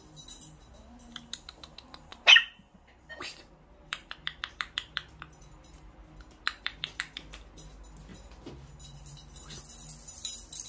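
A puppy gives one short, loud bark about two and a half seconds in. Runs of quick clicks follow, and near the end comes a brief rustling clatter.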